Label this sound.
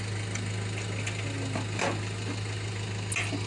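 machine hum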